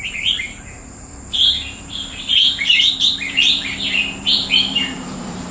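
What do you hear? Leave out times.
Caged red-whiskered bulbul singing: short, chirpy phrases in quick succession, with a few brief pauses.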